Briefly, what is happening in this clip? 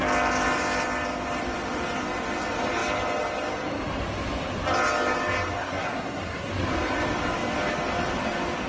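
GE ES44AH diesel locomotive sounding its horn for a grade crossing in several blasts, the last one long.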